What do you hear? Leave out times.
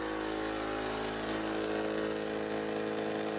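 Harbor Freight air compressor running steadily, a constant mechanical drone with a fixed pitch.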